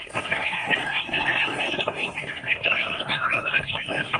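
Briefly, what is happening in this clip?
A flock of Barred Plymouth Rock chickens feeding at plastic troughs: clucking calls over a dense, rapid tapping of beaks pecking feed.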